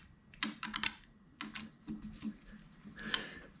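Light metallic clicks and taps of small parts being handled as a little brass bushing adapter is worked out of a Wohlhaupter boring head: a scattering of irregular clicks, the sharpest about a second in and a little after three seconds.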